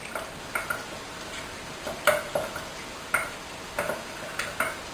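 Wooden spoon stirring in a glass bowl, knocking against the glass about ten times at an uneven pace; each knock rings briefly. The spoon is stirring squares of baking chocolate in hot coffee to melt them.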